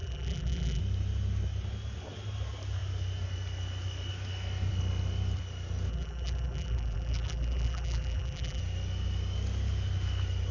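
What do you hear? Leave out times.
A vehicle's engine running with a steady heavy low rumble and a thin high whine as it drives along a snowy dirt track.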